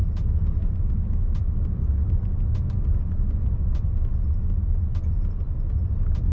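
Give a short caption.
An intercity coach on the road: a loud, steady low rumble of engine and tyres, with frequent short sharp clicks and rattles scattered through it.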